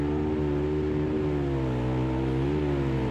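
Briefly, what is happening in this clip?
Single-cylinder ATV engine revving hard as the quad is raced around a dirt track, its pitch dipping and climbing again and again with throttle and gear changes.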